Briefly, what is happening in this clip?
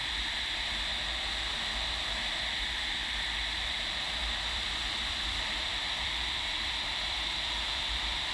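Steady rushing airflow noise inside a Fox glider's cockpit in flight, with a low wind rumble on the microphone. The level stays even throughout, with no engine note.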